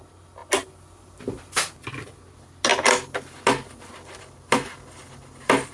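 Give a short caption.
Irregular small clicks and light metallic taps as the captive screws holding the CPU heatsink of an HP EliteDesk 800 G3 Mini are worked loose.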